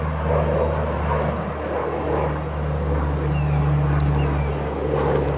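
An engine running steadily with a low, even hum, with a couple of short sharp clicks near the end.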